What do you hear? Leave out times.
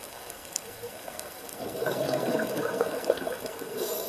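A scuba diver's breathing through a regulator underwater.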